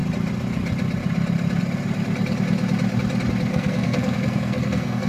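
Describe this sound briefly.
2006 Mercury 15 hp outboard motor idling steadily from cold, its leg in a water-filled bin. The engine is still warming up, with the thermostat not yet open.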